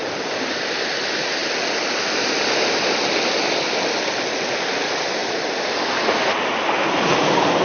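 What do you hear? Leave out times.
Sea waves breaking and washing over rocks and shingle.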